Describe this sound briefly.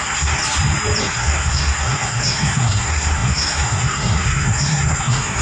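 Insects droning in a steady high-pitched hum, with many short repeated chirps scattered throughout and a low rumble underneath.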